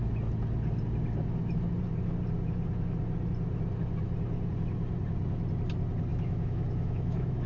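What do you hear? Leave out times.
Peterbilt 379 semi truck's diesel engine running under load as the rig pulls out and drives off, heard from a camera on the hood along with road noise.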